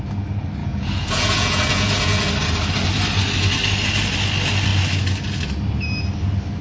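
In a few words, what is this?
weigh filler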